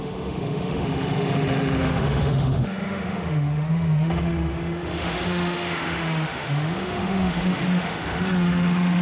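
The Maruti Gypsy's 1-litre carbureted four-cylinder engine revving as it is driven off-road, its pitch rising and falling with the throttle. The sound changes abruptly about two and a half seconds in.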